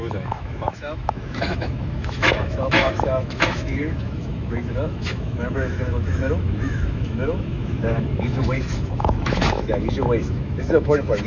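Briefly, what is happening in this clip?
Indistinct voices at conversational distance, broken by a few sharp knocks.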